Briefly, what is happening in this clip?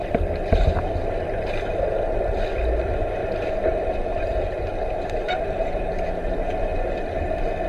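Muffled underwater noise picked up by an action camera in its waterproof housing as a swimmer moves through pool water: a steady dull watery rush with a low rumble and scattered dull knocks. The level dips abruptly a few times.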